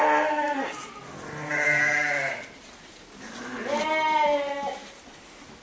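D'man sheep bleating: three separate bleats, each about a second long, the last with a wavering pitch.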